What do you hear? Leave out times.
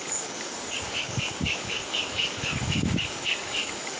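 Steady high-pitched chirring of crickets, with bird calls over it.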